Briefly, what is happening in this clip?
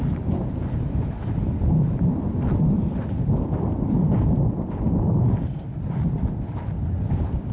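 Wind buffeting the microphone at the riverside: a loud, uneven low rumble that swells and eases.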